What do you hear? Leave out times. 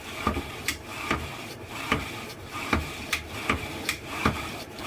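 Hand-pumped pump drill spinning a small 3D-printed DC generator.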